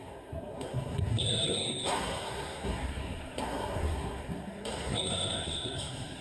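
Badminton rally on a hall court: a few sharp racket hits on the shuttlecock and sports shoes squeaking on the court floor twice, with shuffling footsteps between.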